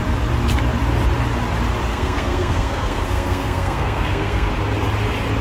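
Road traffic: a steady low rumble of cars on the road.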